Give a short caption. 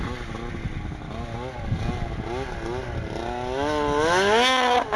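2003 Arctic Cat Sno Pro snowmobile's F7 two-stroke twin, fitted with a Snow Stuff aftermarket muffler, revving up and down under the throttle.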